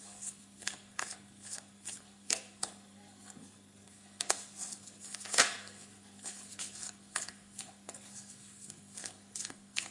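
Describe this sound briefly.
A tarot deck being shuffled by hand: a long run of irregular card flicks and slaps with a few louder snaps.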